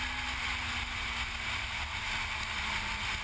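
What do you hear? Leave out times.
Yamaha R6 sport bike's inline-four engine running at steady riding revs.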